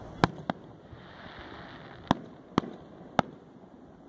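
Aerial fireworks bursting: five sharp bangs, two close together near the start and three more spread through the middle.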